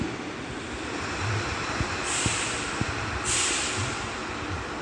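Mitsubishi Fighter X truck, converted to six-wheel drive, pulling away slowly with its diesel engine running. A few short dull knocks and two stretches of high hiss sound about two and three and a half seconds in.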